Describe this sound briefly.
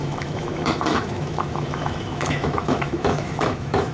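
Thick tamarind curry (sundakkai kara kuzhambu) bubbling in the pot while a spoon stirs in freshly added ground coconut paste.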